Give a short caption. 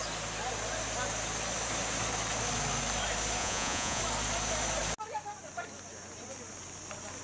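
Heavy Ashok Leyland truck's diesel engine running steadily under load as the truck is driven through deep mud.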